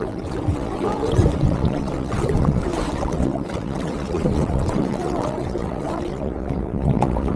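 Small boat under way on a lake: a steady rush and splash of water along the hull, with faint voices.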